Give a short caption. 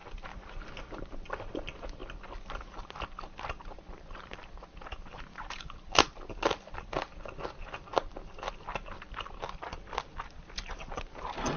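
A person chewing food close to the microphone, starting on a mouthful of grilled scallop: steady wet chewing and biting with many small clicks.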